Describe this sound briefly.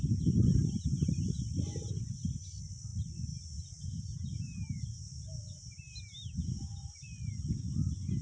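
Outdoor bird and insect ambience: a steady high insect drone with small birds giving short falling chirps.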